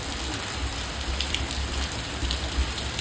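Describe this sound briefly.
Steady rain falling on wet pavement and trees, with many separate drop hits standing out from the even hiss.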